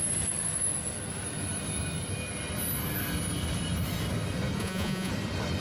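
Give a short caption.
Intermodal freight train's double-stack well cars rolling past close by: a steady rumble of steel wheels on rail, with sharp clicks as the wheels cross rail joints and thin, high-pitched wheel squeal.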